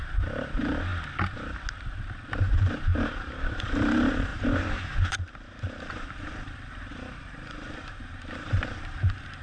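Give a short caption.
Enduro dirt bike engine running and revving up and down while ridden over rough trail, heard from the rider's helmet with wind on the microphone and scattered knocks and clatter from bumps.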